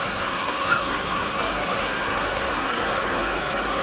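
High-mileage (250,000 km) car engine idling steadily, freshly started and still cold at about 13 degrees, warming up before an oil flush. There is one small knock about a second in.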